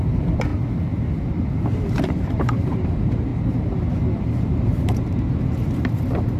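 Steady low rumble of an airliner cabin, with a few short sharp taps and rattles as a toddler handles a plastic-coated safety card.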